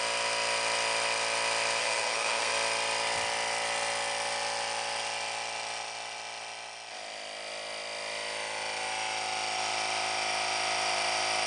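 Tomcat Mini-Air portable 12-volt tyre compressor running steadily, its small motor and pump whirring as it inflates a punctured tyre nearing 20 psi. The sound dips and shifts in pitch about six and a half seconds in, then picks up again.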